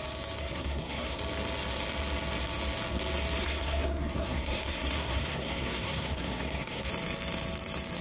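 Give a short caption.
Stick-welding arc from a WeWeld ARC 220 inverter welder burning a 3.2 mm E6013 electrode at about 160 A, crackling and sizzling steadily without a break. It is a hot, strong arc.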